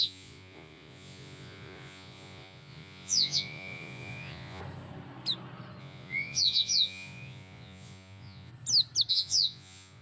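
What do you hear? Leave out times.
Hume's white-eye (pleci auri) calling.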